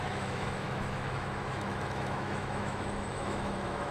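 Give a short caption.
Diesel-electric work locomotive's engine running steadily as it moves slowly along the track.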